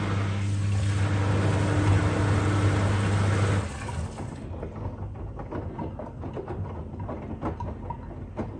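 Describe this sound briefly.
Grundig FIBERCatcher front-loading washing machine.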